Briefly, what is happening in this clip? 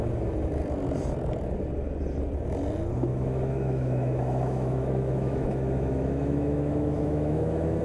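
Two-stroke snowmobile engine running steadily under way, its pitch wavering with the throttle.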